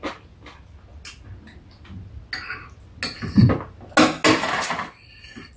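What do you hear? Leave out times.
Metal spoons and chopsticks clicking and scraping against ceramic bowls as two people eat. The clicks are scattered.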